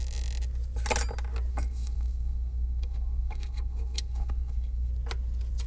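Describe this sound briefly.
Small scattered clicks and scrapes of metal tweezers against the iPhone 7's frame and internal parts as battery adhesive strips are worked loose, with a few quick runs of clicks. A steady low hum runs under it.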